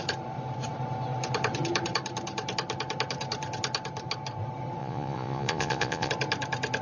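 Lathe turning a welded truck countershaft slowly, its gearing giving a steady hum with rapid, evenly spaced clicking, about ten clicks a second, that stops and starts in spells.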